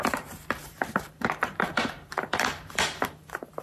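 Small empty Lindt Lindor chocolate bag crinkling as it is handled in the fingers: an irregular run of sharp crackles that stops shortly before the end.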